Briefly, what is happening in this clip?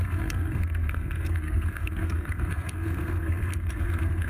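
Loud, steady low rumble of road vibration and wind on the microphone of a GoPro Hero 2 camera mounted on a road bike's seat post while the bike rolls along asphalt, with constant small ticks and rattles from the mount.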